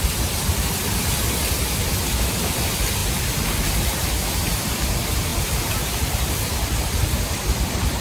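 Wind in the trees: a steady rushing hiss, with an uneven low rumble of wind against the microphone.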